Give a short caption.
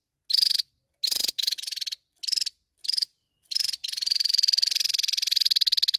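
Javan tesia singing.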